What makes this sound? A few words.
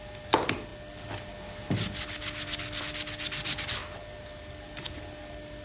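paintbrush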